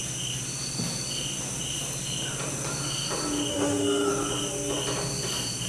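Insects chirping in a steady rhythm, about three high chirps a second, with longer chirps every couple of seconds.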